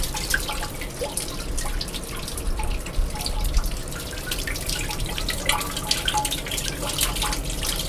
Orrtorget, Sollefteå, Rain dripping down through manhole cover
On the soundwalk day (on the World Listening Day) which happened to be a rainy one we indeed realized that rain is present very much in the soundscape, in different ways. As a starting point we did listen very closely to the water dripping down through the manhole cover at the Orrtorget square. The manhole cover is just by the house wall under a small roof where we found shelter from the rain. WLD